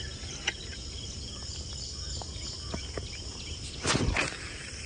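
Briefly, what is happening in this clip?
Steady high-pitched chirring of insects with a bird repeating a short whistled call in two runs.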